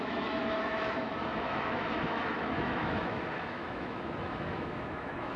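Boeing 777-300ER's twin GE90-115B turbofans at climb power just after takeoff: a steady jet roar with a faint whine, slowly fading as the airliner climbs away.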